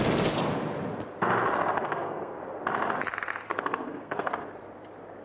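Automatic gunfire in bursts of rapid shots: a long burst at the start, then several shorter bursts, growing fainter toward the end.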